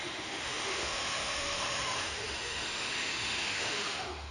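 Corded power drill running steadily as it drills into a wall, stopping near the end.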